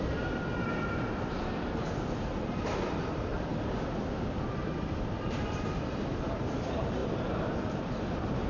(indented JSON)
{
  "title": "Heraklion Airport, Heraklion, Crete - baggage belt",
  "date": "2012-09-24 02:41:00",
  "description": "ambience of the luggage hall. passengers picking up their bags. mic close to the baggage conveyor belt.",
  "latitude": "35.34",
  "longitude": "25.17",
  "altitude": "36",
  "timezone": "Europe/Athens"
}